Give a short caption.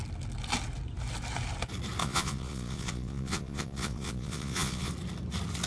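Plastic packaging crinkling and tearing in rapid, irregular crackles as it is pulled open by hand to unwrap a replacement radiator hose, over a steady low rumble.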